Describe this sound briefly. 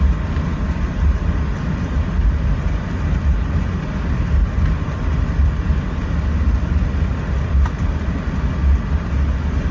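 Steady low rumble in the cabin of an Airbus A380 taxiing, its engines and wheels heard through the fuselage.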